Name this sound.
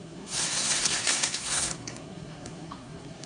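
plastic bag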